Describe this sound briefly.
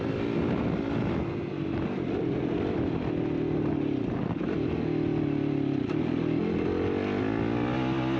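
Yamaha YFZ450R quad's single-cylinder four-stroke engine being ridden hard. Its pitch climbs and drops again and again as the throttle is worked and gears change.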